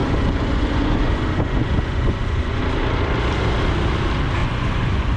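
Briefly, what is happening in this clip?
Honda Super Cub C125's single-cylinder four-stroke engine and exhaust running while riding, its note rising and falling with the throttle, with wind rushing over the microphone.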